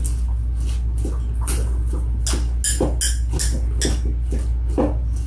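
Chopsticks clicking and scraping against a bowl while stirring chicken into rice: a string of about eight sharp clicks, most of them in the middle few seconds.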